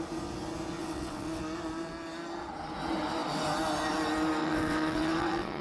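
A pack of Rotax Max 125cc two-stroke racing kart engines running hard, a steady buzzing drone. It grows louder from about two and a half seconds in and drops back near the end.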